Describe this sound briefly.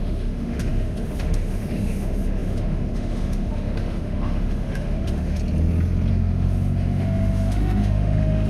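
The 2.2-litre Isuzu C223 four-cylinder diesel of a 1985 Chevy S10 pickup running, heard from outside the truck.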